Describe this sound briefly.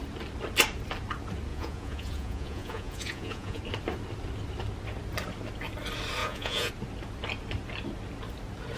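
A person biting and chewing fried seafood close to the microphone.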